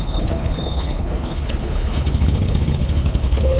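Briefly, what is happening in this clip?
Steady low rumble of motor vehicles, with scattered sharp clicks and short, repeated high-pitched tones.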